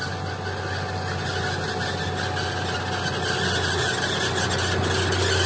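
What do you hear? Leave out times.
Komatsu D31P crawler bulldozer running steadily while pushing a blade of soil, with a squeal from its steel tracks.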